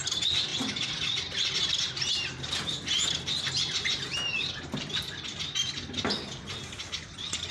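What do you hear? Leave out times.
Small aviary finches chirping: a continuous stream of short, high chirps from several birds calling over one another.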